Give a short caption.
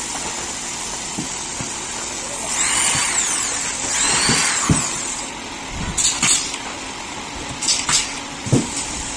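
Handheld power drill run in short bursts.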